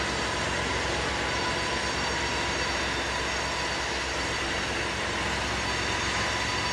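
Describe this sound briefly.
Loaded coal train's wheel flanges squealing on a curve.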